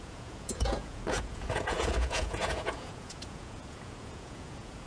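Light clicks and knocks from handling small iron-cored radio chokes and a steel choke clamp frame, a handful of them between about one and three seconds in.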